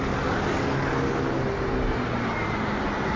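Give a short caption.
City street traffic: motor cars passing on the road beside the path.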